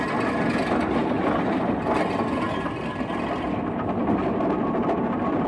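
Rumely steam traction engine running under way, a loud, steady mechanical clatter of the engine and its gearing.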